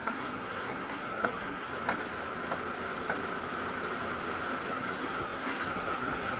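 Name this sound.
engine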